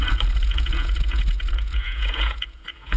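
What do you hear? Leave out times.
Wind rushing over a mountain-bike action camera's microphone together with knobbly tyres rolling over a gravel forest track: a loud, steady, low rumble while riding downhill.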